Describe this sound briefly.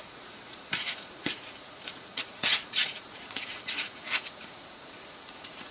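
Kittens' claws scratching and scrabbling on a cardboard box and a blanket as they wrestle and climb the box wall: faint, irregular scratches and clicks.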